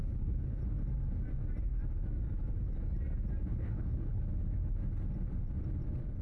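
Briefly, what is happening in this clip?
Boeing 787-8 Dreamliner cabin noise during the takeoff roll: a loud, steady rumble of the jet engines at takeoff thrust mixed with the wheels running over the runway, heard from a window seat behind the wing.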